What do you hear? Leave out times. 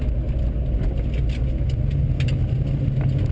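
Pickup truck driving, heard from inside the cab: steady engine and road noise.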